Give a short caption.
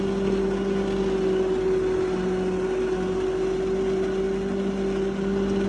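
Busa (crop husk) grinding machine running steadily under load, driven by an electric motor and belt, as husk is fed into its hopper. It gives a steady hum with a constant mid-pitched whine that does not change.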